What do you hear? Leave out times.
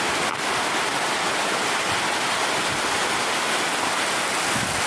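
Heavy rain falling steadily, making a dense, even hiss.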